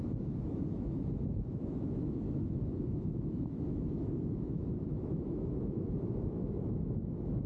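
Steady rush of airflow buffeting the microphone of a camera riding on a hang glider in flight, a low, even rumble with no engine note.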